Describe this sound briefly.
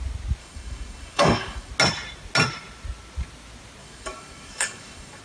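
Metallic clanks with a short ring, from steel greenhouse pipes being worked.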